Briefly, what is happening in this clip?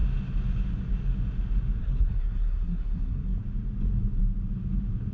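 Ford Focus ST at track speed heard from inside the cabin: a loud, steady low rumble of engine, tyre and road noise.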